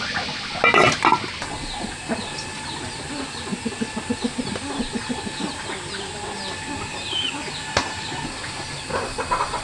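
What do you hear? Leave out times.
Chickens clucking.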